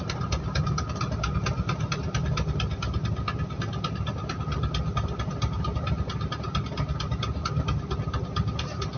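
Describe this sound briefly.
A small engine running steadily: a low even rumble with a faint constant whine and fast light ticking.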